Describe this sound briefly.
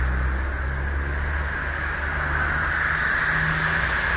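A car drives past on the street.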